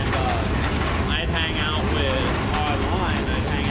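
Freight train covered hoppers rolling past, a steady low rumble of steel wheels on rail, with intermittent high squeaking from the wheels and flanges that rises and falls in pitch.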